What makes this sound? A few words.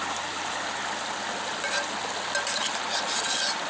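spoon on pot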